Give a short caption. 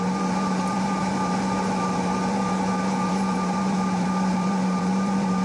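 Cabin noise of a Bombardier CRJ900 on the ground with its rear-mounted GE CF34 turbofans at low power: a steady low hum with several fainter steady whining tones above it over a constant rush of air.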